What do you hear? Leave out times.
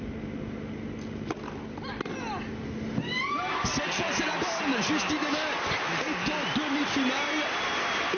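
Tennis stadium crowd.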